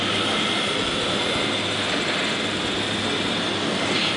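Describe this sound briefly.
Steady electric whine of a radio-controlled MAN 8x8 tipper truck's hydraulic system as it raises its half-pipe bed and tips out a load of soil, over the hum of other model machinery.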